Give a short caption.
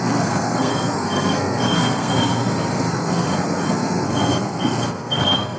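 Door warning beeps on a KTM commuter train at a station stop.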